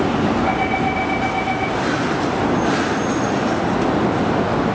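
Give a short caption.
Singapore North South Line MRT train running along an elevated viaduct: a steady rolling noise of wheels on track.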